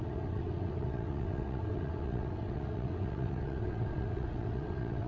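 Case IH Steiger 540-horsepower tractor running steadily under load, pulling a speed disc, heard from inside the cab: a deep, even engine hum with a faint high whine above it.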